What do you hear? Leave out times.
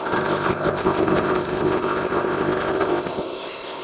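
Belt grinder running with a steady hum and light rubbing contact.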